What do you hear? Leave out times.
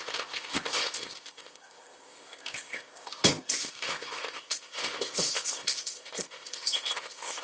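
Plastic bag crinkling and rustling as dry rice noodles are handled and pulled out into a steel bowl, with many small crackles and clicks.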